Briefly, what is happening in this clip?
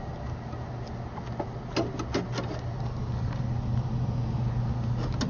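90% Carrier gas furnace running with a steady low hum, with scattered light clicks and knocks from plastic drain fittings being handled beneath it.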